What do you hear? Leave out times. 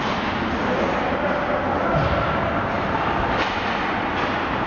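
Ice hockey rink during play: a steady wash of noise with voices and occasional sharp clacks of sticks and puck.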